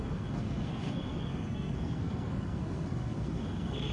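Steady low outdoor rumble, with a faint thin high tone about one to two seconds in.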